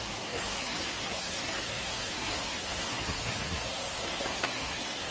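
Steady, even rushing noise that holds at one level throughout.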